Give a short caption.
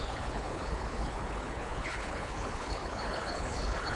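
Small woodland birds singing and calling.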